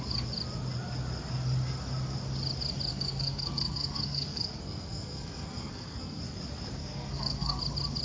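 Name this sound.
insects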